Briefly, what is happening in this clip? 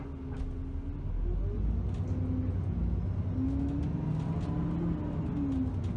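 Alexander Dennis Enviro 400 double-decker bus engine, heard from inside the lower deck, idling with a steady hum.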